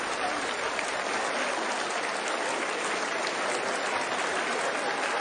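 Audience applauding, a dense, steady clapping from a large crowd in a hall.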